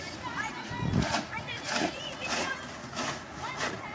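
Distant children's voices calling out high and short, with a regular crunch about twice a second that fits footsteps in packed snow.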